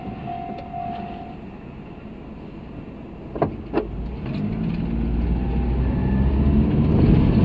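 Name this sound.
level crossing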